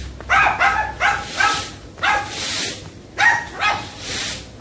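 Dogs barking in the background: a string of short, high-pitched barks at uneven intervals.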